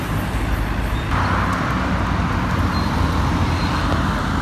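Road traffic on a busy city road: engines running and vehicles passing in a steady low rumble, with a louder hiss setting in about a second in.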